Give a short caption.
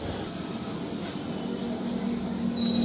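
Metal clinks from handled motorcycle engine parts, a connecting rod and its bearing.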